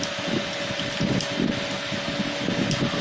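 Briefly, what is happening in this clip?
Plastic toy wolf being handled and folded into a new shape, its hard plastic parts giving a few scattered sharp clicks and soft rubbing over a faint steady hum.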